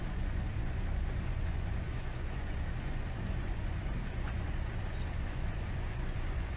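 Semi truck's diesel engine idling, a steady low hum heard from inside the cab.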